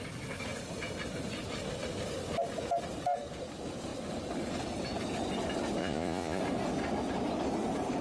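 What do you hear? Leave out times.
Narrow-gauge steam locomotive and its wooden coaches running past, the steam exhaust hissing and the wheels clattering over the rail joints. The sound grows steadily louder as the train nears and passes.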